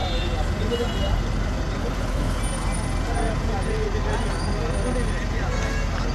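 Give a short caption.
A heavy vehicle engine running steadily under indistinct voices.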